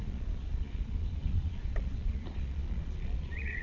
Beselich Niedertiefenbach, Grabenstr. - quiet summer evening
quet summer evening in small viallge. two kids are still on the street, nothing special happens.